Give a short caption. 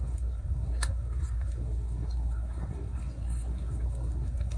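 A cat eating wet cat food from a plate: a steady run of small chewing and licking clicks, over a low steady rumble.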